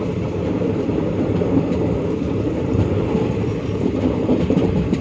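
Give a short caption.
Passenger train running along the track, heard from aboard: a steady rumble of wheels on rail with a few sharp clicks.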